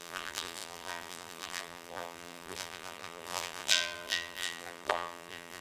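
Handling noises: a thin plastic bag crinkling and light clicks. About four seconds in, a short ringing clink as the siphon's racking cane is set into the mouth of the glass carboy, then a sharp knock about a second later.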